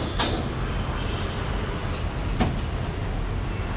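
Steady low rumble of the stall's background, with sharp metal clinks of a steel cup and spoon as butter goes onto the pav bhaji tawa: two at the start and one about two and a half seconds in.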